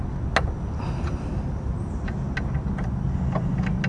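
Irregular metal clicks and ticks from a wrench on a crash bar's mounting bolt and nut as it is tightened down. One sharp click comes about half a second in, then a cluster of lighter ticks in the second half.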